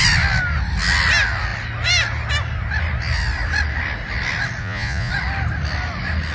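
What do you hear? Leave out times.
A black-headed gull colony calling.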